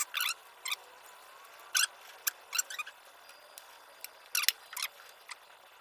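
Mango skin being peeled off by hand: about ten short, sharp tearing sounds at irregular intervals.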